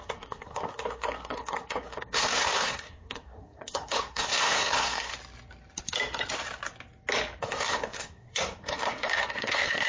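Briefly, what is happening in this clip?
Iced coffee being mixed in a glass mason-jar mug on a stone counter: a spoon clinks and taps against the glass with many small clicks, alongside short stretches of liquid sounds.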